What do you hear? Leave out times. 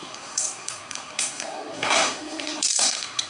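A cardboard shipping box being opened by hand.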